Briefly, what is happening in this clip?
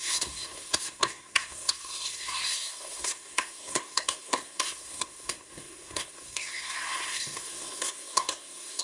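A metal spoon stirring diced onion, carrot and celery in a stainless steel pot, with many quick scrapes and clicks against the pot. Under it, a steady sizzle of the vegetables sautéing.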